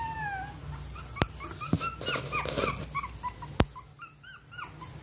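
Small white long-haired dog whining: one long, wavering whine at the start, then a run of short, high-pitched whimpers over the next few seconds. Three sharp clicks stand out, about one, one and a half and three and a half seconds in.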